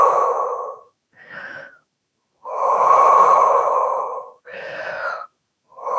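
A woman breathing slowly and audibly while holding a deep stretch: long exhalations about every three seconds, with shorter, quieter inhalations between them.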